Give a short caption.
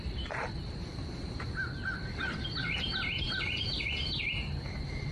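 Rural outdoor ambience.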